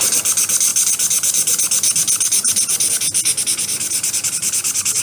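Green felt-tip marker colouring back and forth on sketchbook paper: a steady run of quick, even strokes, many to the second.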